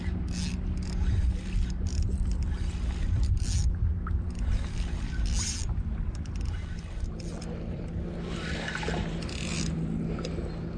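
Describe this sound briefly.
Wind buffeting the microphone on a fishing kayak, with scattered short knocks and scrapes on the boat and a steady low hum underneath.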